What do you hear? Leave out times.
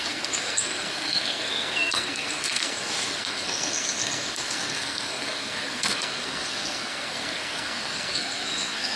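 Songbirds singing, repeating short high trills and quick rising runs of notes over a steady outdoor hiss, with a few scattered sharp clicks.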